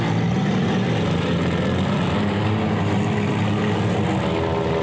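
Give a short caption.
Engines of many compact demolition derby cars running and revving at once, pitches rising and falling as drivers accelerate, with the odd knock of cars colliding.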